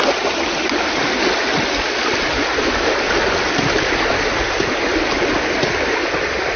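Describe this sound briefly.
Small forest stream rushing steadily over stones below a bridge.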